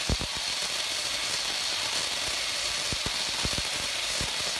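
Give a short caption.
Furimach semi-automatic gum tape slitting and rewinding machine running on a test: a loud, steady high hiss as the tape winds onto the rolls.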